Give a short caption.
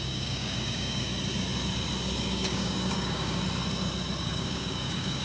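Steady low engine hum and rumble of vehicles on the interstate, with a thin high steady whine above it.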